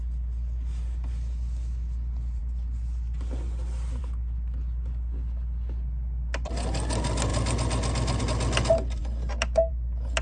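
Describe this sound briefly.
Electric sewing machine stitching a seam through cotton fabric in stop-start runs.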